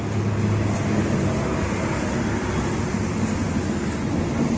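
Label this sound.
engine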